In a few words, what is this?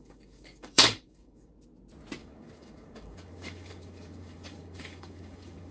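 knock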